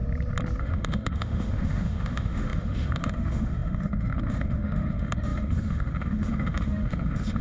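Wind and ride rumble on a bike-mounted action camera as a mountain bike rolls down a loose, stony dirt track, with frequent sharp clicks and rattles from the bike jolting over the stones.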